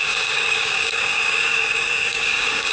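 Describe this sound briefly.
Steady outdoor background hiss and hum, even throughout, with a few faint scattered clicks.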